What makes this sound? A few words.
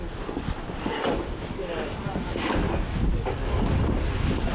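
footsteps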